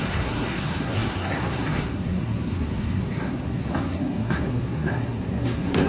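Steady kitchen background hum with a few light clicks and taps as food is set into a ceramic rice bowl. The two loudest clicks come near the end.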